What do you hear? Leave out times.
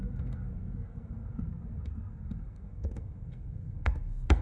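Typing on a computer keyboard: irregular key clicks.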